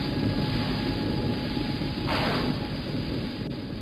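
A deep, steady rumble with a faint held tone above it, and a single falling whoosh about two and a half seconds in.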